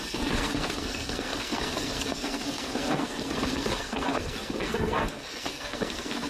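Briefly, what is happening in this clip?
Mountain bike riding fast down a rocky dirt trail: tyres rolling over dirt and loose stones, with frequent knocks and rattles from the bike over the rocks and a steady hum underneath.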